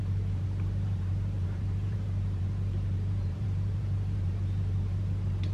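Steady low hum, with a few faint clicks and taps from a pistol grip and its spring being pressed onto an AR-15 lower receiver; the sharpest click comes about five and a half seconds in.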